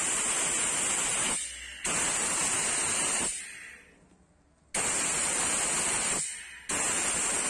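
Compressed air hissing through a pneumatic venturi vacuum brake bleeder as its trigger is pulled, in four bursts of a second or so that cut off and start again, with a longer pause about halfway.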